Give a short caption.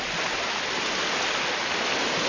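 Fast water of a wild-river ride rushing and splashing around a camera held at the surface.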